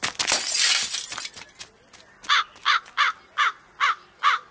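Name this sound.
crow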